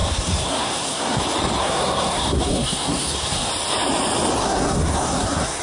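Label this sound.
torch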